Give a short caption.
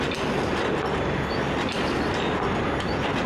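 Paper cup forming machine running: a steady, dense mechanical clatter of many quick clicks.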